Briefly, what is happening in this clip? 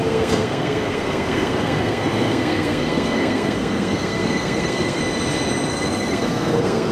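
Metro train running on the rails.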